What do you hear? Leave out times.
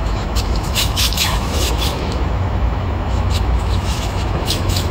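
German shepherd digging in soil with its front paws.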